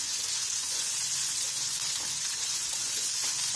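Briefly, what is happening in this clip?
Chopped onions sizzling steadily in hot oil in a frying pan as a spatula stirs them, with a few light clicks of the spatula against the pan. The onions are being lightly fried, not browned.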